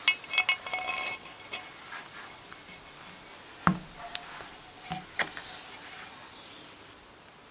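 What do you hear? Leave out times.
Small steel parts of a hand drill clinking and knocking as they are handled and fitted to the gear housing.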